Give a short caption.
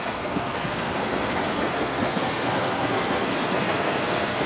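Muddy flash-flood water rushing in a steady, heavy torrent.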